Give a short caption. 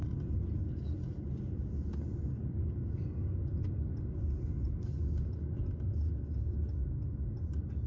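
Car road and engine noise heard inside the cabin while driving.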